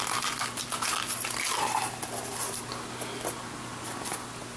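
Light handling noise: a quick run of small clicks and rustles in the first two seconds, then only a few faint clicks.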